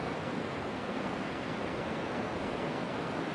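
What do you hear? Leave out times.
Fast river rapids, white water rushing steadily.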